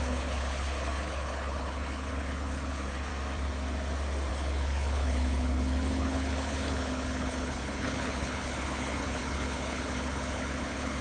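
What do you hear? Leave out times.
Caterpillar hydraulic crawler excavator's diesel engine running steadily while it digs and loads soil.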